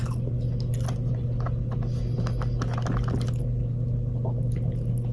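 Close-up chewing of breaded fried chicken nuggets: wet mouth sounds with many small crunchy clicks, thinning out after about three and a half seconds. A steady low hum runs underneath.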